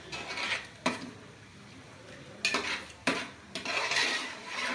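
A metal spoon stirring a thick prawn masala in a metal cooking pot, scraping along the pot and knocking against its sides several times.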